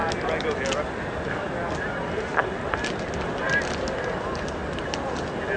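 Cricket stadium crowd ambience: a steady murmur of many voices with wavering shouts or calls early on, and scattered claps.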